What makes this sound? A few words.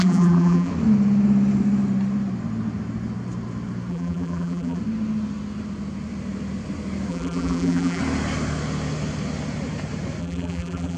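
engine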